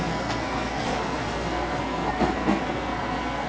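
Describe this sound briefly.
Kintetsu commuter train running, heard from inside the carriage: a steady rumble of wheels on rail, with a few short knocks from the running gear.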